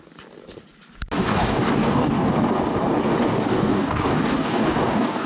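A plastic sled being towed over a packed snow trail, its bottom scraping across the snow in a loud, steady rushing noise heard through the sled itself. The noise starts abruptly about half a second in.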